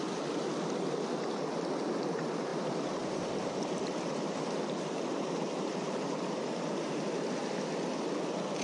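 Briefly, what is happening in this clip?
Shallow mountain stream rushing over rocks.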